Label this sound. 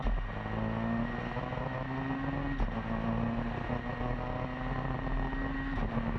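rally car engine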